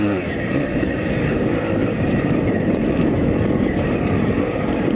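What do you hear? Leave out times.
Can-Am 370 two-stroke single-cylinder enduro motorcycle being ridden along a dirt track, heard from on the bike. The engine revs up and down through the gears.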